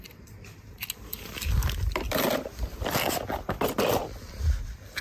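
Plastic toys being handled: a run of short scrapes and clacks, loudest between about two and four seconds in.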